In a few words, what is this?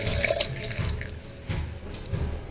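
pouring liquid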